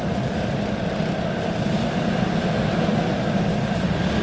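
Several racing karts' small single-cylinder OHV clone engines running together inside a large arena, a steady drone with no sudden changes.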